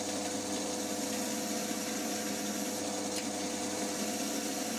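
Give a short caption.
FDB Maschinen Turner 250x550 benchtop metal lathe running steadily under power, with an even whine from its motor and gearing. Its cutter is turning away the crimped end of a steel chuck key's sleeve.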